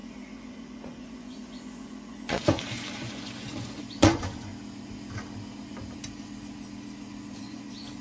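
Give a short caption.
Kitchen cookware and utensils at work: metal bowls, a strainer and spoons clink and knock a few times over a steady low hum.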